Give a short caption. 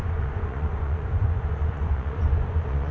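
Uneven low outdoor rumble throughout.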